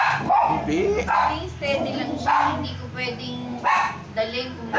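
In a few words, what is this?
dog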